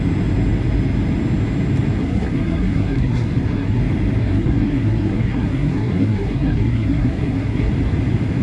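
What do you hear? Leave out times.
Steady jet airliner cabin noise inside a Boeing 737-800 on its descent: an even low rumble of airflow and CFM56-7B engines, with a faint steady high tone above it.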